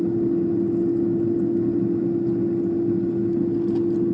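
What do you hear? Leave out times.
Cosori air fryer being started: a clatter as the basket is handled and pushed in, three short beeps from the touch panel.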